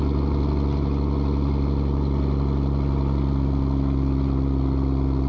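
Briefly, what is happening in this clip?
1988 Mack R-model diesel truck running steadily under way through five-inch dual straight pipes with no mufflers.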